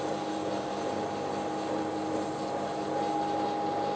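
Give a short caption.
Rikon 25-010H planer-thicknesser running with a steady whine while its cutterhead planes a board being fed through in thicknessing mode.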